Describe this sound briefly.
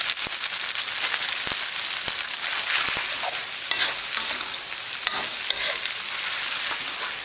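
Flat rice noodles, bean sprouts and shrimp sizzling in a hot wok as they are stir-fried, with frequent scrapes and clicks of the spatula against the pan.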